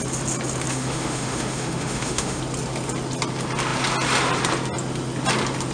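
Long-grain rice sizzling steadily in hot lard in a saute pan as it begins to toast.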